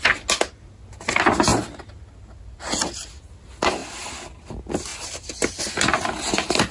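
Pages of a paper instruction booklet being turned and smoothed down by hand: a run of soft rustles and swishes, with one sharp click about three and a half seconds in.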